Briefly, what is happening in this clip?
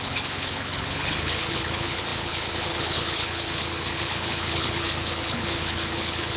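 IMT 539 tractor's three-cylinder diesel engine running steadily.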